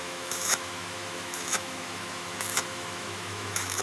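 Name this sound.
arc welder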